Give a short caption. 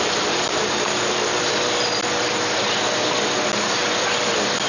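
Steady hiss with a thin high whine and faint low hum, unchanging and with no distinct events: the noise of a black, unrecorded stretch of VHS videotape.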